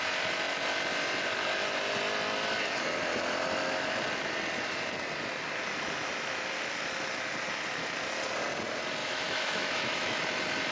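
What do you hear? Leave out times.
Honda CRF250L's single-cylinder four-stroke engine running on a gravel road, its pitch climbing and dropping several times as the rider accelerates and shifts, over a steady rush of wind and road noise.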